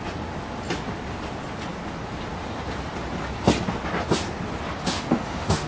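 Radiation Alert Inspector Geiger counter clicking at irregular intervals as it counts radiation from matcha green tea powder, each click one detected count, with the loudest clicks coming close together in the last two seconds.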